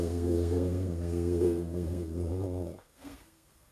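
A man's voice making one long, low, droning hum that wavers slightly in pitch, a vocal imitation of the weight pressing down through the columns. It stops about three seconds in.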